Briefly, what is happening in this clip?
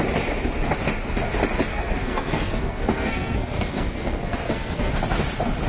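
Steady road rumble and wind noise from a vehicle driving across a bridge, with faint irregular knocks from the deck.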